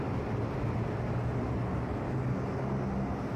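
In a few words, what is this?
road traffic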